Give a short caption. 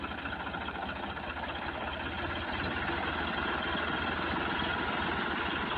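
Ford 4560 tractor's three-cylinder diesel engine running steadily under load as it pulls a loaded trolley over rough field ground.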